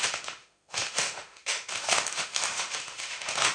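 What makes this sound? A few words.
chip bag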